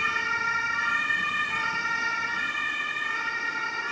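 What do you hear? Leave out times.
German ambulance's two-tone siren (Martinshorn) on an emergency run, alternating between a high and a low note.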